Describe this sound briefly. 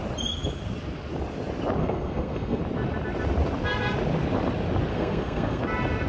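Dense street traffic heard from a moving motorbike: scooter and car engines running with wind on the microphone, and several short horn toots scattered through.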